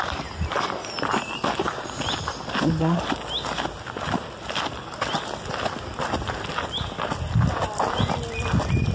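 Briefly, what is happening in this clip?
Footsteps on a gravel road at a walking pace, with birds chirping in short high notes.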